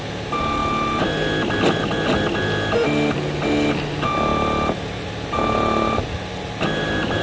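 Stepper motors of a Prusa-clone 3D printer whirring through print moves: a string of steady tones that jump to a new pitch every half second or so as the axes change speed and direction.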